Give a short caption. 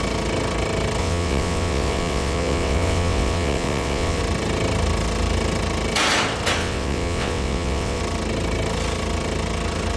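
Forklift engine idling steadily.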